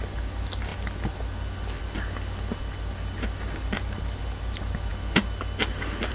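A person chewing a crispy fried chicken sandwich close to the microphone: faint, scattered crunches and mouth clicks of the breading being chewed.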